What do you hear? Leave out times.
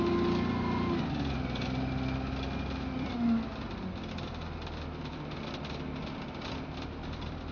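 Optare Solo SR single-deck bus heard from inside the saloon while driving.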